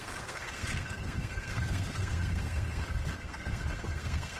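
Loaded coal hopper cars of a freight train rolling slowly past: a steady low rumble of the wheels on the rails with scattered clicks, and a faint steady high tone over it.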